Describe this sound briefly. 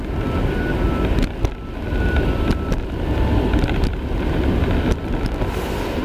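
A car driving on a snow-covered road, heard from inside: a steady rumble of engine and tyres rolling through snow and slush.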